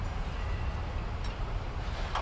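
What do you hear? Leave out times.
Scattered metallic clinks and ticks of hand tools against fittings on a truck diesel engine during repair work, over a steady low rumble.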